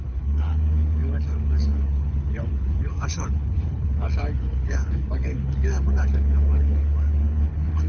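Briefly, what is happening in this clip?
Road and engine noise of a moving car heard from inside the cabin.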